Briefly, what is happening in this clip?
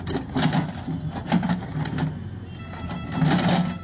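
JCB backhoe loader's diesel engine working under load as the backhoe bucket digs into soil.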